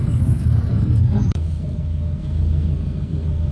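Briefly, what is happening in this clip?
Low engine and road rumble heard inside a moving minibus.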